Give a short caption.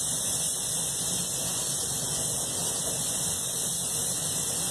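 Steady rushing air in a paint spray booth, with a strong hiss: the booth's ventilation running while compressed air drives an Anest Iwata spray gun applying paint to a car body.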